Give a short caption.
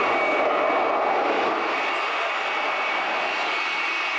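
Dassault Rafale's twin Snecma M88 turbofans in full afterburner on the takeoff run and climb-out.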